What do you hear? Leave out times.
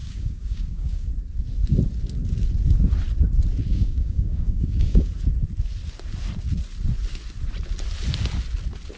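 Footsteps walking over brushy ground with rustling of clothing and carried gear.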